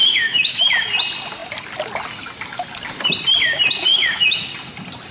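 A songbird singing a loud phrase of three quick repeated notes, then the same phrase again about three seconds later, over faint trickling and dripping of water from canoe paddles.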